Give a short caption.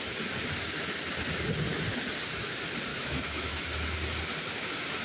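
Torrential rain pouring steadily onto a paved road and standing floodwater, a loud, even hiss.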